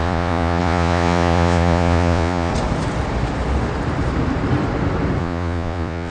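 City street traffic noise: a steady rumble of road vehicles, its low end growing stronger just after the start.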